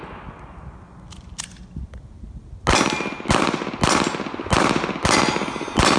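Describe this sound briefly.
A Ruger LCP II .380 ACP pocket pistol fires seven shots.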